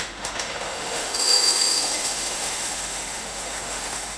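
Small chocolate cereal balls poured from the bag into a bowl, a continuous rattling patter of dry cereal landing. It is heaviest about one and a half seconds in and tails off shortly before the end.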